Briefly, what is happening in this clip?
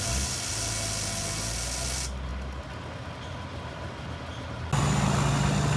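A vehicle engine running steadily.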